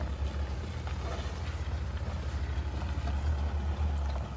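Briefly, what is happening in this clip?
A 4x4's engine running at low revs with a steady low drone as it crawls over a rocky, rutted track.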